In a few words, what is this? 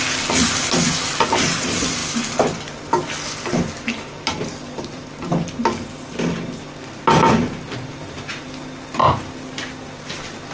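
frying food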